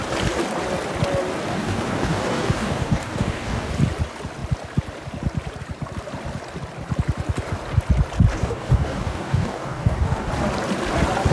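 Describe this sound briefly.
Waves washing on the shore, a steady noisy wash.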